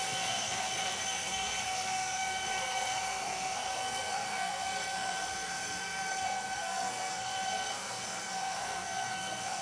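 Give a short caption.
Small electric aircraft tug's motor whining steadily as it tows a biplane by its tailwheel.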